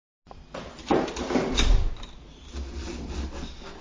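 Wooden paddle pop sticks (craft sticks) clicking and rustling against each other as they are handled and threaded onto a wire. The sound cuts in suddenly under half a second in and is busiest over the following second and a half.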